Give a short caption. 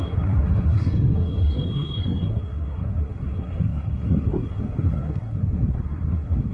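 Wind buffeting a phone microphone outdoors: a steady, uneven low rumble.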